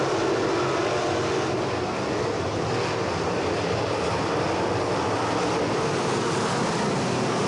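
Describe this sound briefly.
A field of crate-engine dirt late model race cars running together, their V8 engines making one steady, dense drone.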